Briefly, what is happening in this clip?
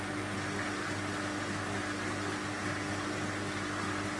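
BEKO front-loading washing machine running mid-cycle on its Dark Textiles program: a steady, unbroken hum over a wash of drum and water noise.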